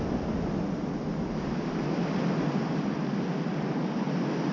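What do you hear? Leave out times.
Ocean surf breaking and washing up a sandy beach in a steady, swelling rush.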